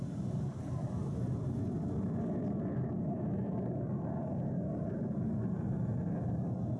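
A large engine running steadily with a low, even rumble, and no gunfire.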